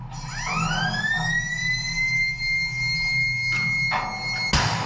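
Shipboard Rolling Airframe Missile launcher: a whine rises in pitch for about a second and a half, then holds steady. Near the end a sudden loud rush of noise comes as a missile fires.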